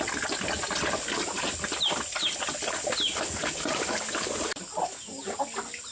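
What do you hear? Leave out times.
Chickens clucking and chirping amid a dense patter of small clicks and taps, over a steady high-pitched hiss.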